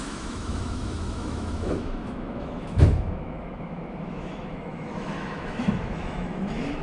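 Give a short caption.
Nagoya subway 5050 series train with Hitachi GTO-VVVF traction.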